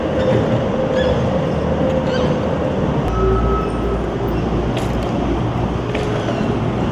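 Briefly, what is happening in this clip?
Compact track loader's engine running steadily as it pushes dirt with its bucket.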